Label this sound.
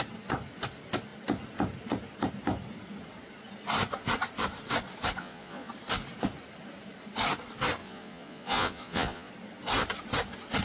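wood strikes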